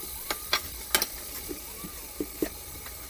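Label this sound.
frying food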